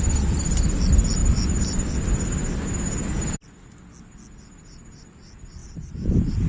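Insects chirping in the grass: a high, pulsed call repeating about three times a second. Under it a low rumble on the microphone cuts off suddenly about three seconds in and returns near the end.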